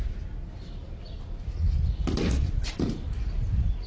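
Wind rumbling on an outdoor microphone, with sharp knocks about two and a half seconds and three seconds in.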